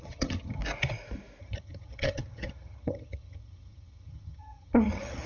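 Trading cards and plastic card packaging handled on a tabletop: light clicks, taps and slides, with a low thump about a second in and a louder noise starting near the end.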